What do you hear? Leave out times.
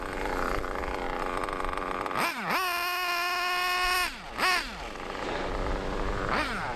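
Hobao Mach two-stroke nitro engine in an RC truggy revving in repeated bursts as the car is driven, the pitch rising and falling through the rev range without holding full throttle, as the break-in procedure calls for.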